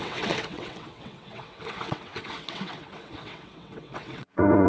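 Water splashing and lapping in a swimming pool. About four and a half seconds in it cuts off abruptly and loud electric piano chords begin.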